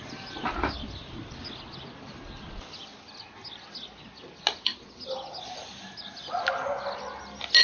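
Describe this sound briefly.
Intermittent clinks and knocks of cooking utensils and dishes.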